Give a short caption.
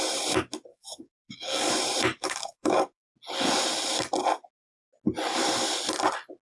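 A steel kitchen knife slicing again and again through packed, crunchy kinetic sand.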